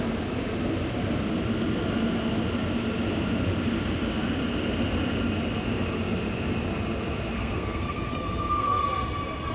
Medellin Metro Busy Frequent Walla Stereo
Ambience and walla from a Medellin's metro station with frequent trains passing by Stereo. Recorded with Zoom H3-VR.
Crowd, Walla, Waiting-Subway, Busy-Subway, Ambience, Metro